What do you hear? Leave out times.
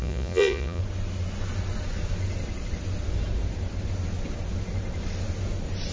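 Intercity bus running on the road, heard from inside the cab: a steady low rumble of engine and road noise.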